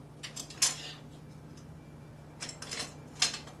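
A lamp reflector is slid onto a Joker-Bug light head and locked into place. It gives a few light clicks and knocks about half a second to a second in, and another cluster near the three-second mark.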